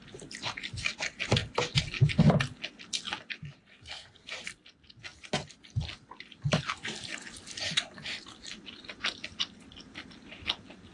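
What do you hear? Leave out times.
Close-miked wet eating sounds: fingers squishing curry-soaked rice, with chewing and wet lip smacks making a dense run of small sticky clicks.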